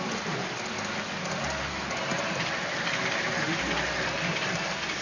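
HO-scale model trains, a Roco ÖBB Railjet and a Liliput WESTbahn KISS, running past at speed, their wheels rolling steadily along the track.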